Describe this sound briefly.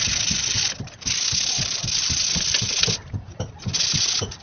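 Sandpaper rubbed by hand back and forth along the rusty steel tube legs of an office chair's five-star base, a continuous scratchy rasp broken by short pauses.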